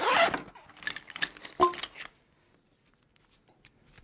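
A zipper on a fabric case being pulled open: one long rasp at the start, then several shorter rasps over the next second and a half, followed by a few faint ticks.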